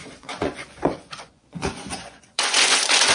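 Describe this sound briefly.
A cardboard box being unpacked: a box cutter slits the packing tape in short scraping strokes and the flaps are pulled open.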